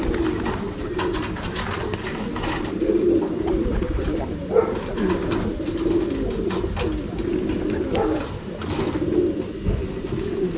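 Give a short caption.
Domestic pigeons cooing continuously, many birds' coos overlapping into a constant warbling murmur, with scattered short clicks over it.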